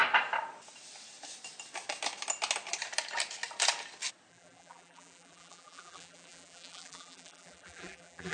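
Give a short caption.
Ceramic mugs and an electric kettle handled on a kitchen counter.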